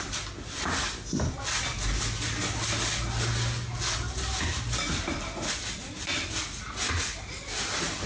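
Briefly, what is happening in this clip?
Spoon stirring raw ground-meat mix in a glass bowl, with scattered clinks and knocks of the spoon against the bowl.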